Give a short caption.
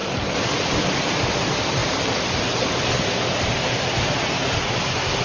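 Mountain stream rushing over rocks in small cascades, a steady rush of water.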